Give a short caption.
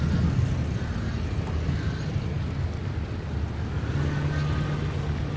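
Steady rumble of road traffic on wet pavement.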